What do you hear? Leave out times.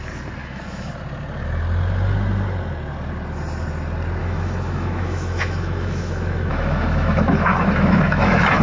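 Heavy digger's diesel engine running, its pitch and level rising and falling as it works, with stones clattering as it knocks down a stone wall.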